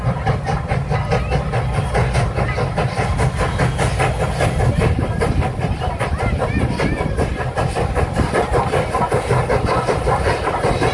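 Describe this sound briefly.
Strasburg Rail Road steam locomotive hauling a passenger train past, its exhaust chuffing in a quick, steady rhythm over a continuous low rumble of the train rolling on the rails.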